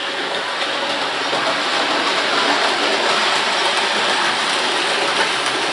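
OO gauge model Warship diesel locomotive running round the track hauling wagons and a coach: a steady whirring rush of the motor and the wheels on the rails, a little louder as it comes past, with faint ticks.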